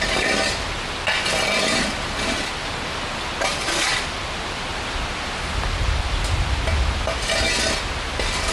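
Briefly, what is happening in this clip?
Short, irregular scrapes and clinks of metal objects being handled, about fifteen in all, some ringing briefly.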